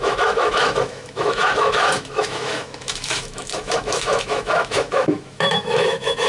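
A knife sawing through the crisp, flaky crust of a baked börek on a wooden cutting board, in a run of rasping, crunching strokes with short pauses. Near the end a metal spatula scrapes in under a slice.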